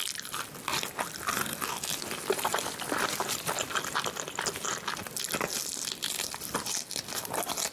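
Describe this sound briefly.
Close-miked eating of a grilled pork back rib: rapid crunchy clicks and crackles of biting and chewing meat off the bone, with a few short dull thumps along the way.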